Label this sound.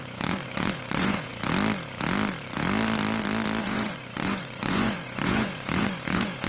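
model aircraft engine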